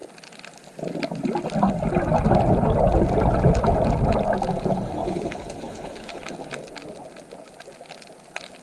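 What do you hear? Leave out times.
Scuba diver breathing through a regulator underwater.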